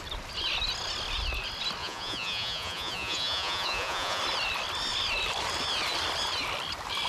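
A flock of seabirds calling over the water: many high, wavering calls overlapping. Behind them, a steady wash of surf and low wind rumble on the microphone.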